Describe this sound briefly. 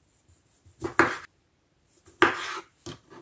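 Kitchen knife cutting cherry tomatoes in half on a wooden cutting board, the blade knocking on the board in short strokes.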